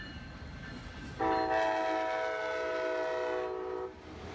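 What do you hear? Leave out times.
Amtrak passenger train led by a Siemens Charger diesel locomotive.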